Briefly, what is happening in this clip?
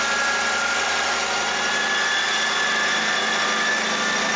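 ScotRail Class 158 diesel multiple unit running under power, its underfloor diesel engines and transmission whines rising in pitch as it picks up speed.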